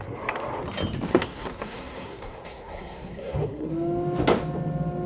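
A woodshop machine starting up. There is a sudden rush of noise, then a motor whine rises in pitch for about two seconds and settles into a steady drone. A sharp click comes about four seconds in.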